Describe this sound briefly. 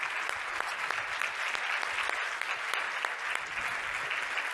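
Audience applauding.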